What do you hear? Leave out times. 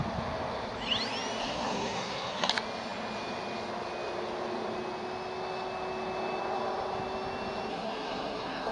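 Radio-controlled Carbon-Z aerobatic plane's electric motor and propeller whining steadily in flight, the pitch rising and falling slowly with throttle.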